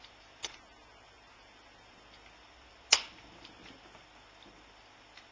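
Sharp plastic clicks as the cover strip above an HP Pavilion dv9000 laptop's keyboard is pried loose. There is a faint click early, a single loud snap about two and a half seconds in, and another small click near the end.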